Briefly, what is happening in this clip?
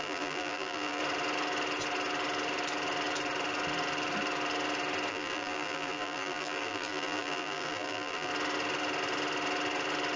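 Film projector running steadily: a constant motor hum made of several fixed tones over an even mechanical whirr.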